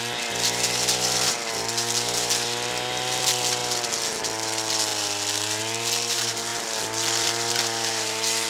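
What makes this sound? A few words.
brush cutter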